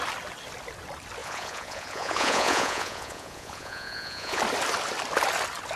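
A person breathing slowly and audibly, with two long breaths about two seconds apart, during a yoga pose.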